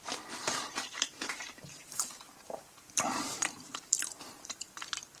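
Close-up biting and chewing of a crispy battered onion ring: an irregular run of short crunches and crackles, a few louder ones partway through.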